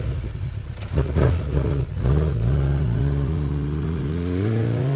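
Motorcycle engine revving in uneven blips, then holding steady before accelerating away with a smoothly rising pitch from about four seconds in.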